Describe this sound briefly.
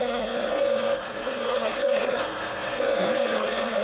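FPV quadcopter's brushless motors and propellers whining at a steady pitch that changes with the throttle.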